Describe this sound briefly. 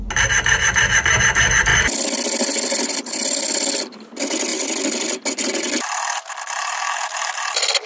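A jeweler's saw blade cutting through a diecast metal toy-car body with fast rasping strokes.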